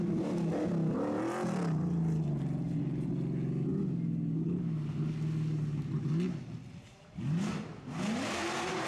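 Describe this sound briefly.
Chevrolet V8 of a Firenza Can Am rally car with a side-exit exhaust, very loud, revving hard and rising and falling in pitch as it accelerates, lifts and changes gear along a rally stage.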